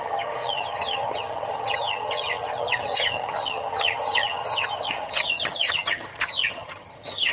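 Chicken chicks peeping rapidly and continuously, short high falling calls about three or four a second. Under them a steady hum of several tones runs until about four and a half seconds in, and a few sharp clicks are heard.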